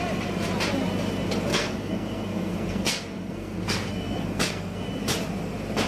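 Sunward SA250 rotary drilling rig's diesel engine running steadily, with sharp knocks repeating about every three quarters of a second.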